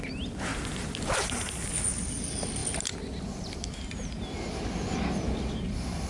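Cast with a spinning rod and reel: a sharp click, then the line runs out with a thin high whine for about a second and a half, ending in another click.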